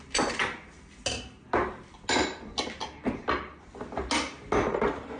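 Irregular clinks and knocks of metal and glass kitchenware, about ten sharp strikes: a stand mixer's metal flat beater being taken off and set down on the counter, and small glass prep bowls handled against the stainless steel mixing bowl.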